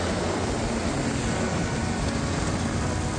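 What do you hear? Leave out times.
Jet boat's LS-swapped V8 engine running steadily at speed under load.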